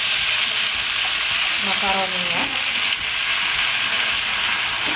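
Wet boiled macaroni sizzling in melted butter and garlic in a non-stick frying pan: a loud, steady hiss as the water on the pasta hits the hot fat, while it is stirred.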